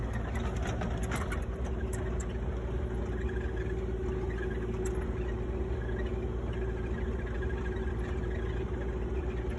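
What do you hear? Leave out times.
Excavator's diesel engine running steadily.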